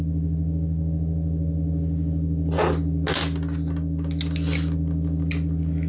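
A few sharp clicks and taps of makeup containers and tools being handled and set down, the loudest a quick double click about three seconds in, over a steady low hum.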